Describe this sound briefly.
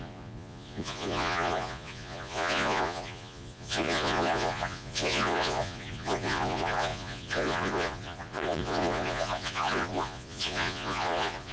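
Kayak paddling.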